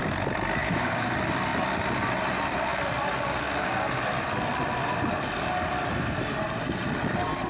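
Belarus 510 tractor's diesel engine running steadily under load as it drags a tillage implement through deep, flooded mud.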